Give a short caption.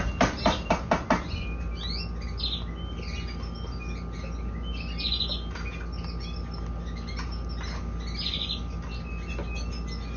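Young canaries chirping and twittering in short, repeated calls.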